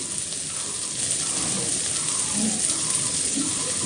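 Chopped onion and garlic frying in mustard oil in a steel kadai, a steady, fairly quiet sizzle.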